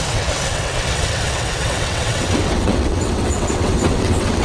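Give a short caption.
Vintage Furka steam cogwheel train running along the track, heard from its carriages: steady rolling wheel-and-rail noise.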